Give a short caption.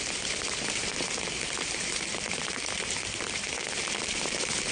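Steady rain: an even hiss with many individual drops ticking sharply on top, holding at the same level throughout.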